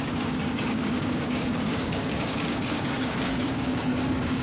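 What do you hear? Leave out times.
427 big-block Chevy V8 of a 1970 Nova drag car running loudly at a steady idle, with no revving.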